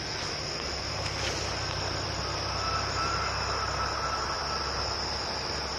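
Crickets chirring in a steady, high continuous chorus, faint, over a low steady rumble.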